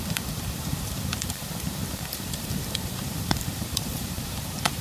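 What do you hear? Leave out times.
Wood log campfire crackling: about seven irregular sharp pops and cracks over a quiet steady background.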